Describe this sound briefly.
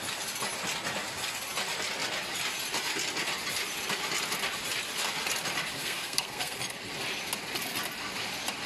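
Hinge joint field fence machine running in production: a dense, steady metallic clatter from its wire-twisting and crimping mechanism, without let-up.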